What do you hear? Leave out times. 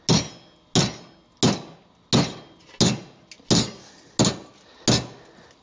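A hammer strikes a thin plasma-cut 14-gauge steel part clamped in a bench vise, bending it up along its slotted fold lines.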